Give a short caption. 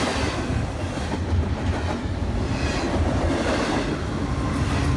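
Double-stack intermodal freight train of container-laden well cars passing at close range: steady rumble of steel wheels on rail with repeated clickety-clack as wheelsets cross rail joints.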